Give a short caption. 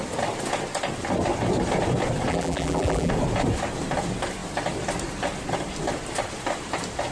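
Rain dripping and pattering close by in quick irregular ticks.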